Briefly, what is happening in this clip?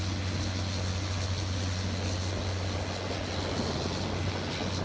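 Bruno Monster forestry wood chipper running steadily under load: a loud, constant low drone with a continuous hiss of wood chips being blown out through the discharge chute.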